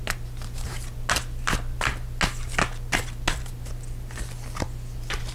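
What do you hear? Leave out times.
A deck of tarot cards being shuffled by hand.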